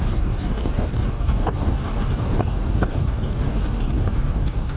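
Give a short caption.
Steady wind rushing and buffeting on the microphone of a camera rigged on a flying canopy's lines, loud and heaviest in the low end.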